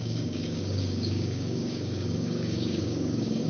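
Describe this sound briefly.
Young bamboo shoots sizzling as they fry in a wok on a gas stove, with a metal spatula now and then clinking and scraping against the wok.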